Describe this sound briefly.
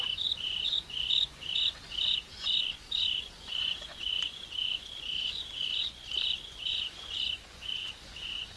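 Cricket chirping.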